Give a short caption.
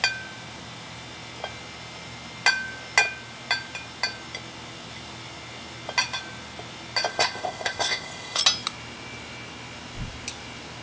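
Chinese cleaver slicing cooked goat meat on a wooden chopping board. It makes irregular runs of sharp knocks on the board and short metallic clinks where the blade meets the metal skewer holding the meat.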